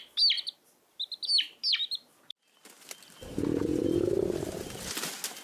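Domestic chicks peeping, short high calls that sweep downward several times a second, stopping about two seconds in. After a short pause a low rumble comes in and runs on.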